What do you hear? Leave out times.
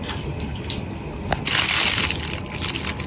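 Thin clear plastic bread bags crinkling as they are handled and opened, in a few short rustling bursts with small clicks in between.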